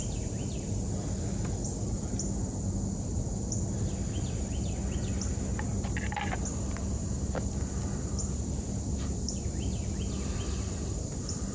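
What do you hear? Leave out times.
Outdoor woodland ambience with a steady, high-pitched insect chorus throughout over a low background rumble. A few light clicks and rustles come from tools and pine-needle tinder being handled on a wooden bench.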